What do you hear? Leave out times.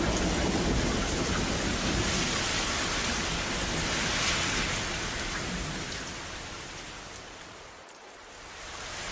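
Torrential rain pouring down, with rolling thunder rumbling low underneath.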